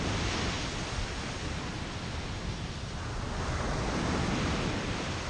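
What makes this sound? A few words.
surf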